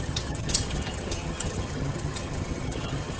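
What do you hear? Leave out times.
Dashimaki tamago egg sizzling in a rectangular tamagoyaki pan over a gas flame. Long cooking chopsticks scrape and tap against the pan as the egg is folded.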